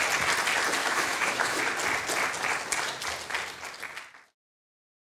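Audience applauding, an even patter of many hands clapping that cuts off abruptly a little over four seconds in.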